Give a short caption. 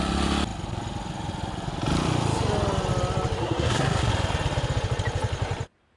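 Small motorcycle engine running as the bike rides uphill carrying a rider and passenger, its pitch rising and falling, heard across several abrupt edits.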